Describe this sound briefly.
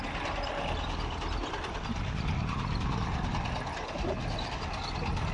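Tractor-drawn potato digger at work, its chain-web elevator rattling and clattering steadily as it lifts potatoes and soil, with the tractor engine running underneath.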